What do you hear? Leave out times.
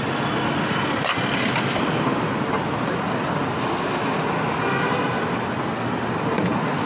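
Steady street traffic noise with a low hum of passing vehicles.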